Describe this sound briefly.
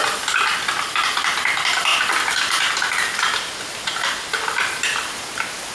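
A spoon stirring peach drink powder into sparkling mineral water, with quick small clinks against the sides of the container over a faint fizz.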